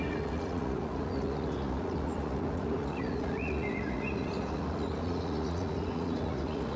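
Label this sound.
songbird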